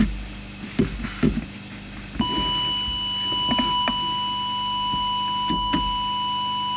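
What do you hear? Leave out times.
A few sharp clicks and knocks of test gear being handled.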